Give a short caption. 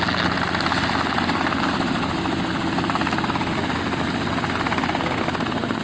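Light two-bladed helicopters hovering and lifting off close by: a continuous rotor chop and engine sound that swells and fades as they move.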